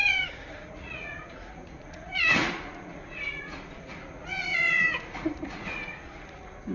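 Cat meowing: about five short, high-pitched mews spaced a second or two apart, the longest one about four and a half seconds in.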